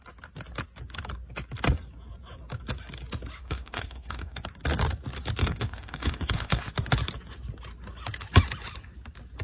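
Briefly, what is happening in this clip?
Longhorn beetle stridulating inside a plastic bag: irregular runs of dry, scratchy clicks.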